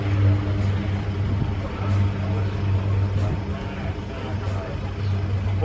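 Skydiving plane's propeller engine running with a steady, even low drone as it gets under way.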